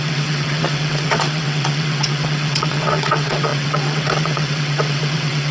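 Small AC fan motor running with a steady low hum, with scattered, irregular ticks and clicks on top.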